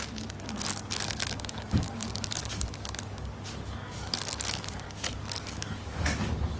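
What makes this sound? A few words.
plastic bag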